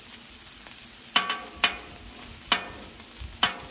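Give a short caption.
Beef smash-burger patties and onions sizzling steadily on a hot flat-top griddle.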